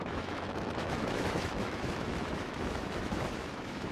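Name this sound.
wind noise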